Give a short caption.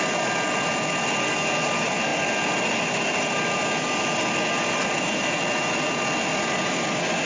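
CNC wood router's spindle running and carving a groove in a wooden door panel: a steady whine with several held tones over a constant rushing noise of the bit in the wood.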